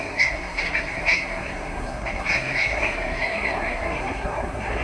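Birds calling in short, clipped calls, a few a second, over a faint, steady low rumble.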